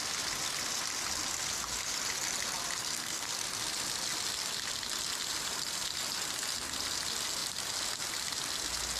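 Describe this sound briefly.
Heavy rain falling steadily on roofs and a wet concrete alley, with runoff pouring off the eaves and splashing.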